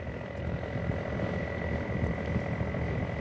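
Steady low rumble of a river sand barge's engine running, with a faint steady high whine above it.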